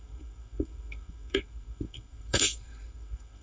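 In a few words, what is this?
phone repair tools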